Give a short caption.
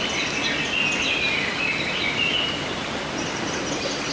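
Japanese green woodpecker chiselling out its nest hole in a tree trunk: a few scattered sharp knocks, over steady chirping and trilling of songbirds.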